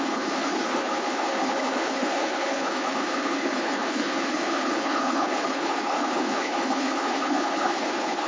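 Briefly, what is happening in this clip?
Alfawise X5 robot vacuum cleaner running in automatic cleaning mode: a steady, unchanging whir of its suction fan and brushes, with a faint steady whine in it.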